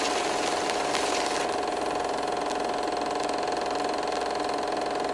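Steady engine drone with a constant mid-pitched hum running evenly, without change in speed.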